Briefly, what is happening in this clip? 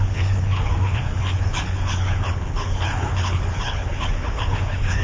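A flock of American flamingos honking and gabbling in a dense chorus of many short overlapping calls, over a steady low hum.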